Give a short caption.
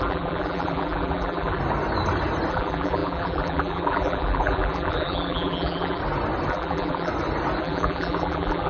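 Steady high-pitched insect chorus, like crickets trilling, over an even hiss, with a few faint short descending chirps now and then.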